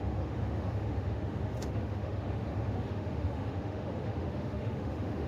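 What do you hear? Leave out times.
Steady low rumble of a coach bus cruising at motorway speed, heard from inside the cabin: engine and road noise.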